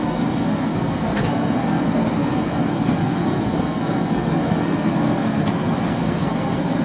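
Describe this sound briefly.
JCB backhoe loader's diesel engine running steadily while the machine digs, at a constant level with no breaks.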